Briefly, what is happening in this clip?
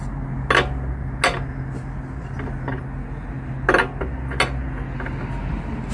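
Irregular sharp metallic clicks and clinks of hand tools and metal fittings as threaded fittings are screwed into a plastic-tanked radiator.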